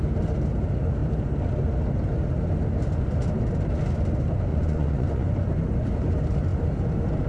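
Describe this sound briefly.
Class 14 diesel-hydraulic locomotive's Paxman Ventura V6 diesel engine running steadily, heard from the cab as the locomotive moves slowly. It is a low, even engine sound with a steady higher tone over it.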